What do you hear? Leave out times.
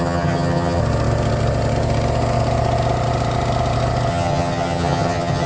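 Boat's motor engine running steadily at idle, a low engine hum with a steady higher drone over it.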